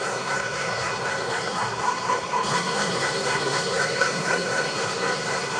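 A motor running steadily, a continuous hum with a steady whine over it.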